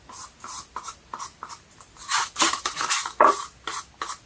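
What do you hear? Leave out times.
Wooden stir stick scraping thinned acrylic paint out of a paper cup.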